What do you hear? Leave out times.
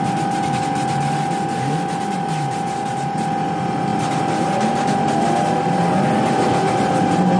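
Compressed-air paint spray gun hissing as paint is sprayed, the hiss stepping up and down as the trigger is worked. Underneath, the air compressor feeding it runs steadily with a constant whining tone.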